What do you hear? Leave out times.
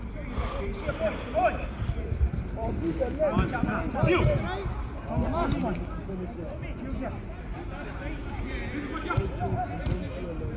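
Footballers calling and shouting to each other across a five-a-side pitch, with a few sharp thuds of the football being kicked.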